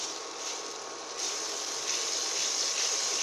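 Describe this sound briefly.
Lime juice squeezed by hand into hot ginger-scallion oil in a stainless steel pan, sizzling: a few short spurts.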